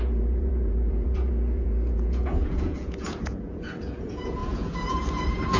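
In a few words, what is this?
elevator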